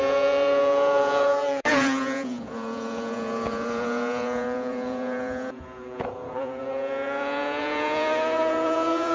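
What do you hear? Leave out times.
Motorcycle engine revving hard through the gears, its pitch climbing and dropping again and again.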